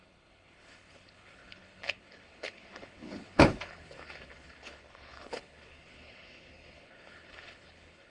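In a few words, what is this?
car door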